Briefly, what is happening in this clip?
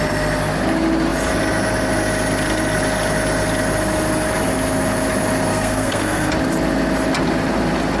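Mini excavator's diesel engine running steadily while the boom and bucket dig, heard from the operator's cab.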